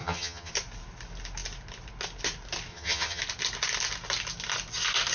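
Plastic trading-card pack wrapper crinkling as it is handled: a run of crackles that grows denser and louder in the second half.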